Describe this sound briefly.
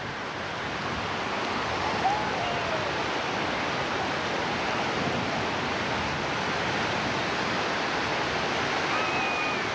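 Ocean surf breaking and washing through the shallows: a steady, unbroken rush of waves.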